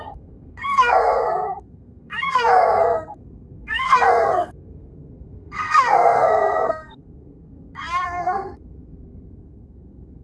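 A cat meowing in a series of drawn-out calls, one about every second and a half. Each call bends up then down in pitch at its start, and the last one is shorter and fainter before they stop.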